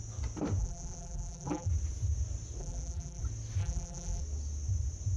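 Two short knocks about a second apart, with a fainter one near the end, as hydraulic pump parts are handled, over a steady high-pitched whine and a low rumble.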